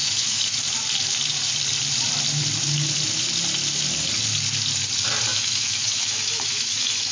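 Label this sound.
frying food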